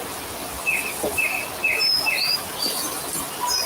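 Songbird chirping faintly in the background: a quick run of four short, falling chirps, with a few higher notes around them, over a few faint knife taps on a wooden chopping board.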